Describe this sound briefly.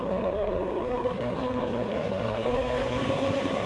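Ford 351 Windsor small-block V8 in a BMW E34 race car, heard from inside the cabin while lapping a circuit. The engine note repeatedly climbs in pitch as the car accelerates and drops away when the driver lifts or brakes.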